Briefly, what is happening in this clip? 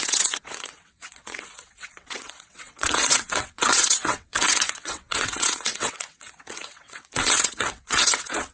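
Hands squeezing and kneading white fluffy slime, making squishing sounds in irregular bursts with a couple of short pauses.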